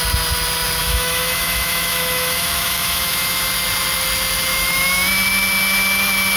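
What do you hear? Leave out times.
The 12-volt DC motor of an old Hilti cordless drill running with no load, fed through a buck converter from an 18 V battery. It gives a steady whine that rises in pitch in two steps as the converter is turned up toward about 12 volts across the motor.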